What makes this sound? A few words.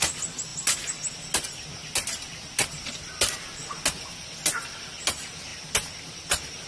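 hoe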